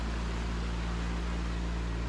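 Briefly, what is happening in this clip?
Small motorboat's engine running steadily at speed while towing a raft, a constant low drone under an even rushing noise.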